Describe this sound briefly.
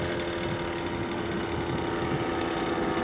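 Paramotor engine and propeller running with a steady drone.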